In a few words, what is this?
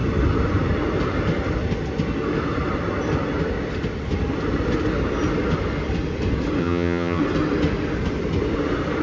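train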